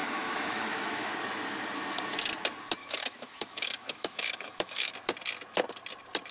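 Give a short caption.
Socket ratchet clicking in quick, irregular strokes as a 14 mm seat-mount bolt is backed out.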